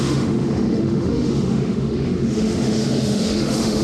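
Offshore racing powerboats' engines running flat out at speed, a loud steady drone with a hiss of spray and wind.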